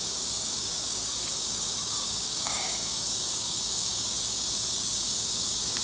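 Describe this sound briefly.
Steady, high-pitched chorus of summer insects, unbroken throughout.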